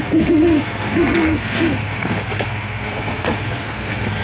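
A person's voice humming a short bouncing tune for about two seconds, followed by a few sharp clicks as the cardboard parcel is handled.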